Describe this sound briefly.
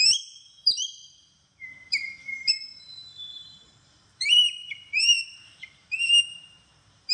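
Drongo singing: a rapid, varied run of short whistled notes that swoop up and down, with sharp clicks among them and brief pauses between phrases.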